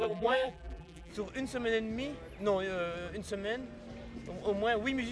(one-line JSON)
{"date": "2011-06-04 16:27:00", "description": "Brussels, Place de Moscou, Real Democracy Now Camp, the kitchen", "latitude": "50.83", "longitude": "4.35", "timezone": "Europe/Brussels"}